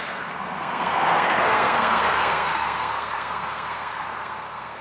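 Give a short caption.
Cars passing on a two-lane road. Tyre and engine noise swells up and fades as one car goes by.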